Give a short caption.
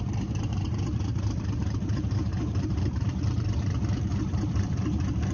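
Twin-turbo big-block V8 of a drag-racing Camaro idling at the starting line.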